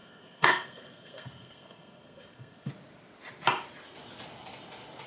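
Cleaver chopping into a fresh bamboo shoot: two sharp chops about three seconds apart, with a few lighter knocks between them.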